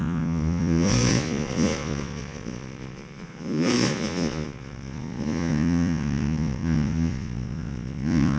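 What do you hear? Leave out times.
Enduro dirt bike engine running hard close to the microphone, its pitch wavering as the throttle is worked.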